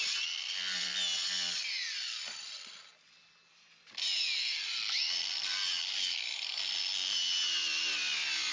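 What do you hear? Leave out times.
A saw cutting through the boat's rotten wooden deck in loud spells.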